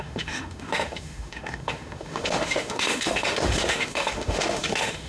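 Plastic toys on a baby's activity saucer being banged and rattled: a quick run of clacks and clinks, busiest and loudest in the second half.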